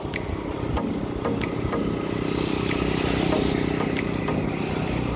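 A motor vehicle's engine running with road noise while driving, swelling slightly around the middle.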